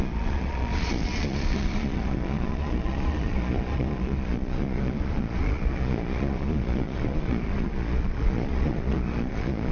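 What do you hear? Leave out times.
Osaka Metro 30000 series subway train pulling out past the platform: a loud, steady running rumble of its wheels on the rails.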